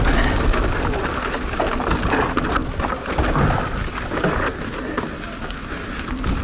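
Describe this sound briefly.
Mountain bike riding down a dirt enduro trail: continuous rumble of wind and tyres on the ground, with frequent sharp knocks and rattles from the bike as it goes over bumps.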